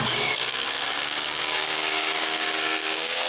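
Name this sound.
impact driver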